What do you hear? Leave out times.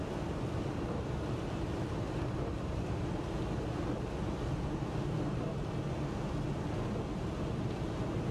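Steady engine and tyre noise heard inside a car driving on a rain-wet road, with a low rumble and a faint steady hum.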